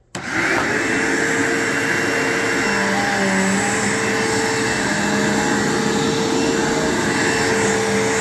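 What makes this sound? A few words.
vacuum cleaner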